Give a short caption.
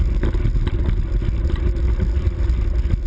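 Small off-road vehicle's engine running steadily at cruising speed over a bumpy grass track, with a heavy low rumble and scattered knocks from the ride.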